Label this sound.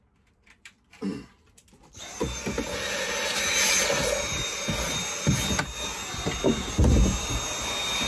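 cordless drill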